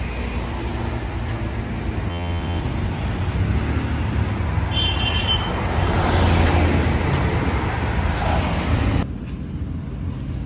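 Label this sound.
traffic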